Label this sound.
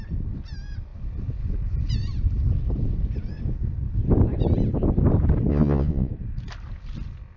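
bird calls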